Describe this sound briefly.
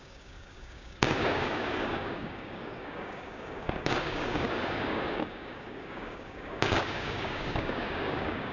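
Heavy weapons fire and shell explosions on a live-fire range.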